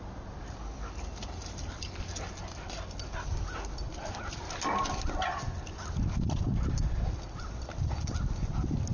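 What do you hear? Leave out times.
Two dogs play-fighting.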